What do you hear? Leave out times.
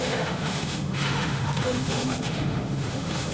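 Hands scooping and dropping dry, crumbly dirt, a grainy rustle and patter as the loose soil and small clods fall and are pressed together. A steady low hum runs underneath.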